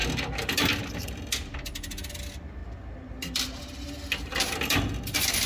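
Coins clinking and clattering inside a coin-pusher arcade machine as another coin is played. The jingling is busiest just after the start and again about five seconds in.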